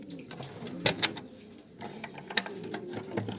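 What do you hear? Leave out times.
Domestic pigeons cooing, several low wavering coos overlapping, with a few sharp clicks or knocks.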